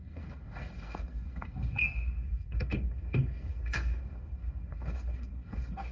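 Low steady hum of a ferry's machinery, with scattered light clicks and knocks. One sharp clink with a brief ringing tone comes about one and a half seconds in.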